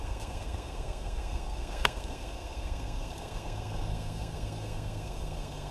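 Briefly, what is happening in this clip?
Shallow creek water flowing around wading boots and a fish held in the current, heard as a steady low rumble.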